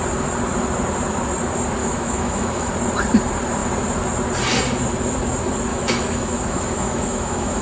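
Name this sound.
scissors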